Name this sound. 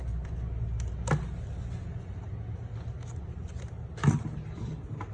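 RC transmitter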